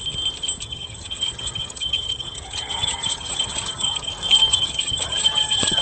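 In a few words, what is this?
horse harness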